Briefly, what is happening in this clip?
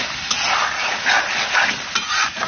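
A steel spatula stirring and scraping through thick koi fish curry in a metal karai, the oily gravy sizzling, with a few sharp clicks of the spatula striking the pan. The curry is in its final stage of cooking.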